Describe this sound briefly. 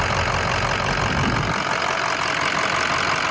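Ford 6.0L V8 turbo diesel idling steadily.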